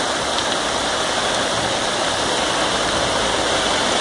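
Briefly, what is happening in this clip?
Steady rain falling outdoors, a continuous even hiss.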